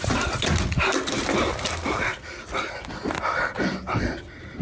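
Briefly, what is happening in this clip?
A person panting heavily and unevenly close to the microphone, with rustling and knocks from the camera being handled.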